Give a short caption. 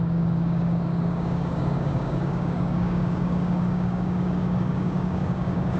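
1979 Ford Thunderbird's V8 and tyre and road noise at highway cruising speed, heard from inside the cabin: a steady low drone.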